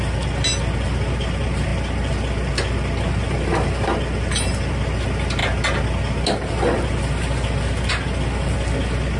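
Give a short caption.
Diesel log truck idling steadily underneath runs of rapid metallic clicking from a ratchet strap binder on the log trailer being worked by hand.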